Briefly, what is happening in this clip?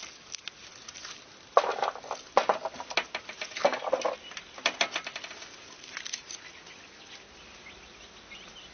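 Dry garlic skins crackling and rustling in short, uneven bursts as bulbs are broken apart and the cloves peeled by hand over a metal tray.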